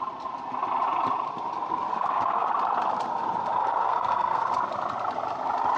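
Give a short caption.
Sound decoder in a Bachmann OO-gauge Class 37 model playing a Legomanbiffo recording of the Class 37's English Electric diesel engine through the model's small built-in speakers.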